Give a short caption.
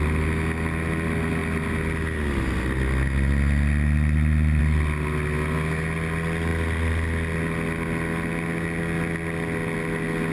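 Nirvana Rodeo paramotor's two-stroke engine and propeller running in flight.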